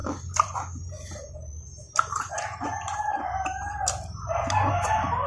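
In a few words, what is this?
rooster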